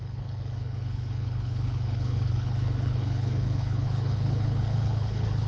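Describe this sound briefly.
ATV engine running at a steady speed while the four-wheeler drives across grass, heard from its front rack.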